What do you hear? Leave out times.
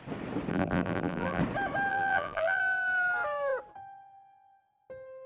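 Thunder rumbling.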